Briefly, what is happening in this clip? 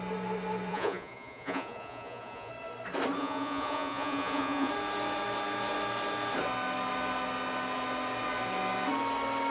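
Zebra ZXP Series 8 retransfer card printer printing a single-sided card.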